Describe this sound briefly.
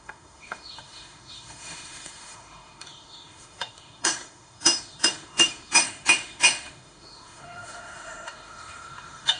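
A hammer striking the steel differential of a rickshaw's rear axle: a run of about seven sharp, ringing metal blows.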